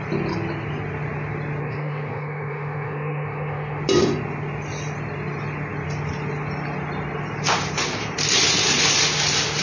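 Steady low hum of a gas stove heating oil in a nonstick pan, with one sharp metallic clink about four seconds in and a short stretch of hiss near the end.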